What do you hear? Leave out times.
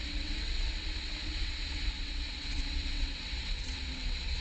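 Snowmobile engine running at trail speed.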